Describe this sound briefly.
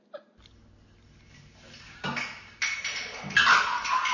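Commotion as a cat brings an artificial Christmas tree crashing over: loud rustling and clattering.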